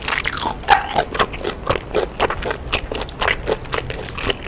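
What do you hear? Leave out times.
A person eating seafood close to the microphone: wet chewing and biting with a constant run of sharp clicks and crunches.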